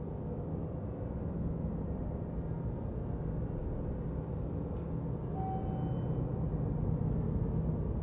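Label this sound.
rumble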